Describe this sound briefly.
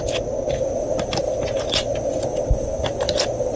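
Slime and soft clay being pressed onto a bowl of glossy slime and worked by hand: scattered small sticky clicks and crackles over a faint steady hum.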